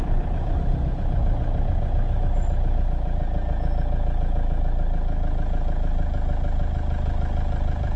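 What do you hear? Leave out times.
Vehicle on the move, a steady low rumble with a hum.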